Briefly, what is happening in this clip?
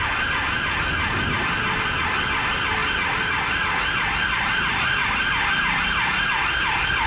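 Siren of a Metropolitan Police BMW 5 Series traffic car on an emergency run, sounding a fast, rapidly repeating yelp.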